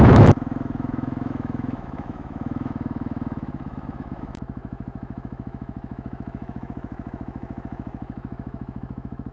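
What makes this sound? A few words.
motorcycle engine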